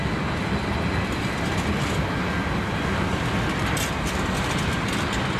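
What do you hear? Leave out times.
Container freight train's flat wagons rolling past at close range.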